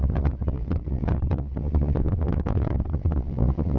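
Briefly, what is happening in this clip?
Passenger train running: a steady low rumble with a dense, irregular clatter of wheels and coach fittings, and wind buffeting the microphone.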